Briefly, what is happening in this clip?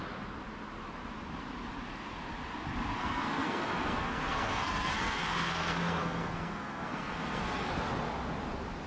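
Traffic on a city street.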